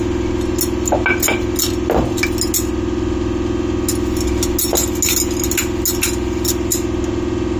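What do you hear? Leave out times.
Scattered light clinks and taps as bajra dough is pressed in flour and rolled out with a wooden rolling pin on a marble rolling board, the wrist bangles clinking as the hands work. A steady low hum runs underneath.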